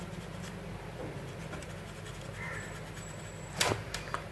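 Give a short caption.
Small handling sounds of a hand working on paper with a pencil-like tool: scattered light taps and scratches, against a low steady hum.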